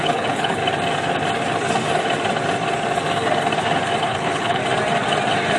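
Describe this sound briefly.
Metalworking machine tool running steadily: an even mechanical noise with a constant whine.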